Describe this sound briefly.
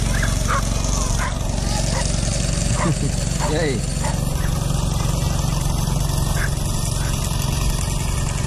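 Dogs barking repeatedly over a loud, steady low rumble.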